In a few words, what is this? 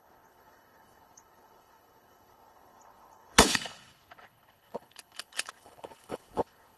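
rifle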